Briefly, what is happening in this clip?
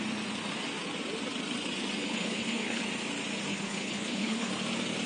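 Road traffic: a line of SUVs and motorcycles driving past with their engines running, a steady mix of engine and tyre noise.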